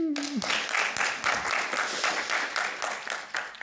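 Audience applauding, a dense patter of hand claps that thins out and fades near the end.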